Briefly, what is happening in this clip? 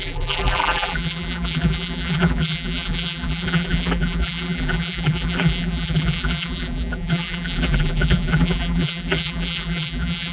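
Wet squelching of raw ground beef, rice, onion and egg filling being kneaded and squeezed by hand in a glass bowl.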